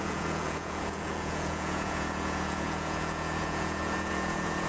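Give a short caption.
Motorcycle engine running steadily while riding, over a steady rushing noise of wind.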